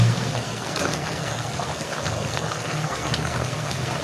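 Thick chicken liver curry simmering in an aluminium pot on a gas burner: a steady, quiet bubbling hiss, with a few faint clicks of a steel ladle stirring against the pot.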